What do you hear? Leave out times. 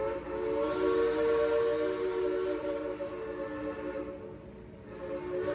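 Steam train whistle blowing long blasts, several notes sounding together as a chord.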